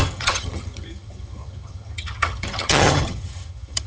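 Two heavy thuds about three seconds apart, each a sudden deep boom with a short ringing tail, with lighter clicks between them.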